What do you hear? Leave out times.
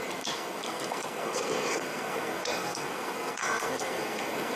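Eating soup from a bowl with a metal spoon.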